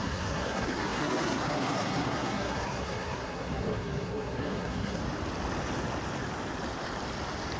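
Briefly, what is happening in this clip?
Ocean waves breaking and washing against the boulders of a rock jetty.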